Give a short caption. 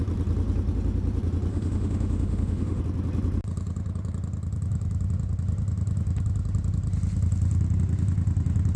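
ATV (quad bike) engine running under changing throttle, its pitch rising and falling.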